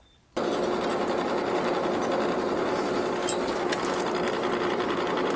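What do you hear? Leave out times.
Forge blower running with a steady whirring hum, forcing air into a charcoal fire.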